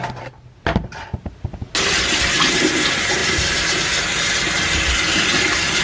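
A sharp click about half a second in, then a sink tap turned on hard about one and a half seconds in, water running and splashing steadily into the basin.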